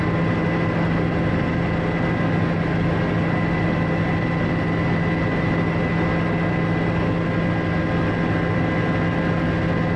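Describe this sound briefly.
Helicopter in steady flight heard from inside the cabin: the turbine engine and main rotor make a constant loud drone with a steady high whine over it.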